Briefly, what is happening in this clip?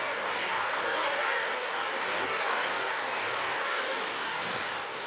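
An Airbus A380-841's four Rolls-Royce Trent 970 turbofans running at low taxi power, heard as a steady jet rush without pitch changes.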